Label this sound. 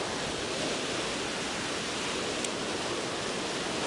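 waterfall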